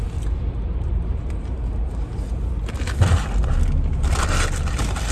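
Low steady rumble inside a car, with a single thump about three seconds in, then a leather jacket rustling as it is moved near the end.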